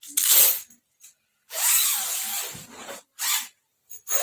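Nylon shell of a fleece-lined sleeping bag rustling and swishing as it is handled and opened out, in several bursts: a short sharp one about half a second in, a longer stretch of about a second and a half around the middle, and two brief ones near the end.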